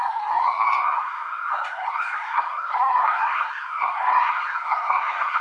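Gibbons singing in chorus. Long rising whooping notes give way, about one and a half seconds in, to fast, overlapping notes that dip and climb, several animals calling together.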